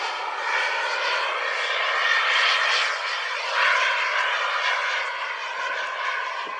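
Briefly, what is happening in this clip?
Radio-controlled model MiG-29 jet flying overhead.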